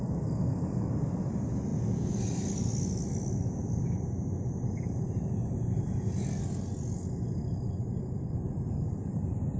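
Steady low rumble of a car driving, road and wind noise heard from inside the car. A high insect chirring swells twice, around two and a half and six and a half seconds in.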